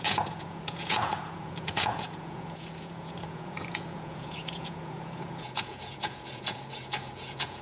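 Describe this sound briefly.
Kitchen knife cutting on a wooden end-grain cutting board.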